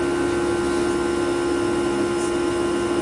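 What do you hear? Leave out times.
Airliner jet engines and airflow heard inside the passenger cabin during the climb after takeoff: a constant drone with a strong steady hum tone over an even rush of air.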